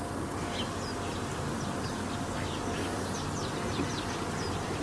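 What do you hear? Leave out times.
Scattered short, high bird chirps over a steady low hum of background noise, with no train yet passing.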